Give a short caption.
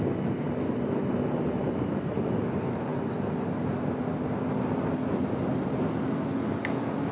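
Aprilia Tuono V4 1100's V4 engine running at a steady cruise under rushing wind noise.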